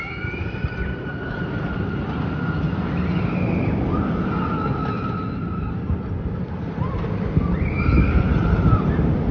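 Suspended looping roller coaster train rumbling along its steel track through the inversions, the rumble building louder in the second half, with riders screaming in several long rising-and-falling wails.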